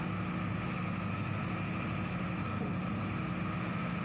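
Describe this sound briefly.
Heavy diesel engine running steadily at a low, even pitch.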